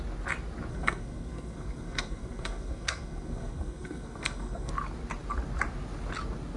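Close-miked chewing of soft red-braised pork belly, with irregular wet smacks and clicks of the mouth.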